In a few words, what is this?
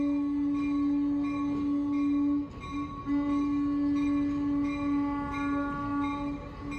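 diesel locomotive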